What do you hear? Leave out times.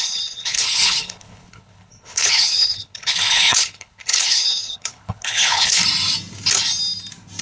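Plastic parts of a DX Sakanamaru toy sword being worked by hand.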